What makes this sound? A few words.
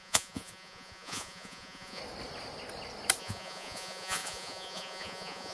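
chopping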